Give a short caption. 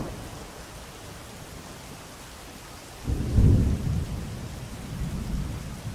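Rain with thunder.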